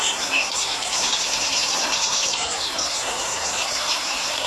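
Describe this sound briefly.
Several songbirds singing at once, with many overlapping warbling phrases and fast rattling trills, over a steady background hiss.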